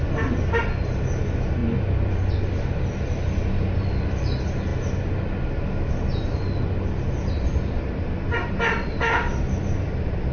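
Small birds chirping in short, high, falling calls, with a chicken clucking in a few short bursts about half a second in and again near the end, over a steady low hum.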